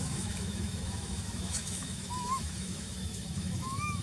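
Two short wavering animal calls, about two and a half and four seconds in, over a steady low rumble of noise on the microphone.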